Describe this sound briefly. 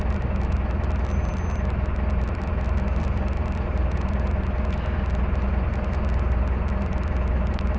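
Mercedes-Benz OH-1115L-SB bus with its OM-904LA diesel engine running with a steady low rumble.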